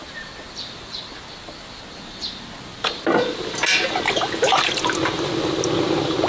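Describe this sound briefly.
Water poured from enamel jugs into a large metal pot of empty glass jars, in several long pours with short breaks.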